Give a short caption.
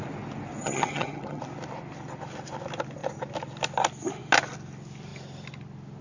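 Scattered clicks, taps and light scrapes of hard plastic parts being handled and fitted together on a car fuel pump module.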